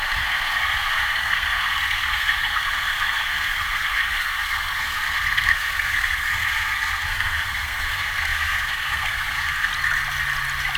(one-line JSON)
{"title": "SHOUT Park, South Haven, Michigan, USA - SHOUT Park", "date": "2021-07-22 14:14:00", "description": "Hydrophone recording in Black River captures passing boats", "latitude": "42.41", "longitude": "-86.27", "altitude": "176", "timezone": "America/Detroit"}